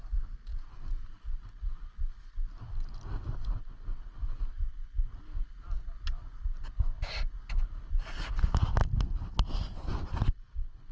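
Skis scraping and crunching on snow, over a steady low rumble of wind on a helmet-mounted camera's microphone. A louder stretch of scraping comes about two seconds before the end.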